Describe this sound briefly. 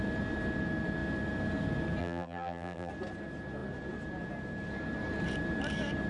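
Steady helicopter engine and rotor drone with a constant high whine, with voices talking over it now and then.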